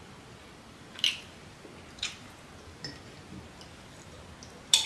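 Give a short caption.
Close-up mukbang eating sounds.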